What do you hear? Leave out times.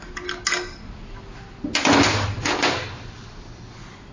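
Small metal parts and a hex key being handled while the fixed blade of an electric pruning shear is taken off: scattered clicks and taps of metal on metal.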